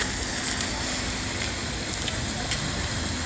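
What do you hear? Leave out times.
Steady outdoor background noise: a low rumble and hiss, with a few faint clicks scattered through it.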